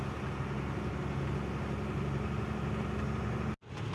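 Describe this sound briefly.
Truck engine running steadily.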